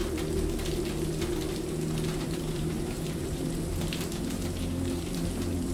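Steady rain falling on a hard surface, with many separate drops striking, over a low, soft layer of sustained tones that shift in pitch now and then.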